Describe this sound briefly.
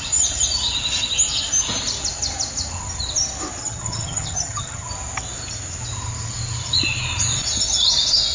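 Outdoor garden ambience: birds chirping and singing on and off over a steady high-pitched insect drone, with a few sharp clicks.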